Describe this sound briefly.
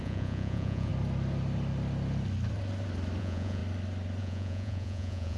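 Auto-rickshaw engine running steadily under way, a loud low drone.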